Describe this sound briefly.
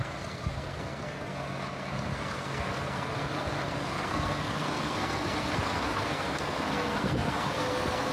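Scania R480 truck's straight-six diesel engine running as the truck drives slowly past.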